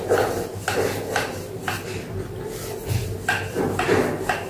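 Wooden rolling pin working over a round wooden rolling board as a stuffed flatbread is rolled out, giving a series of light wooden knocks and clacks with a quieter stretch in the middle.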